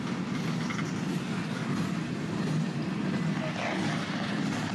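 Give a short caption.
Freight train cars, covered hoppers and tank cars, rolling past on the rails: a steady low rumble of wheels on track with occasional sharp clicks and knocks.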